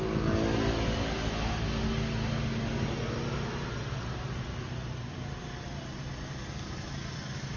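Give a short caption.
A motor vehicle engine running.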